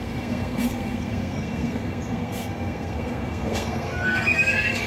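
Trenord passenger train rolling slowly past along the platform: a steady low rumble and hum with a few faint knocks from the wheels. About four seconds in, a high squeal starts from the wheels as the arriving train slows.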